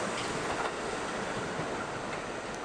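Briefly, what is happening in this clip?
New York City subway train rolling past at speed, steel wheels clattering over the rail joints.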